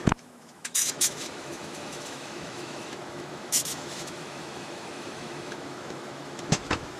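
TIG welding work: a steady hum throughout, with short high hisses, one about three and a half seconds in as the arc is lit, and a few sharp clicks, one just after the start and three near the end.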